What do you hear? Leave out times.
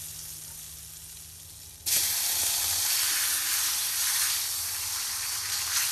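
Fat sizzling in a hot aluminium wok.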